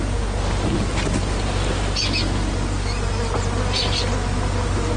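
Steady buzzing of flying insects, with a short double call from a bird about two seconds in and again about four seconds in.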